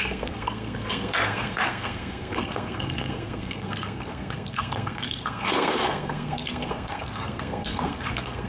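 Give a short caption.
Close-up eating sounds of spicy chicken noodles.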